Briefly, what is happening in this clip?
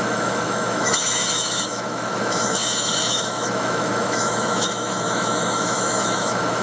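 Milling machine spindle running, a small drill bit cutting an oil hole into a plastic R/C differential bulkhead.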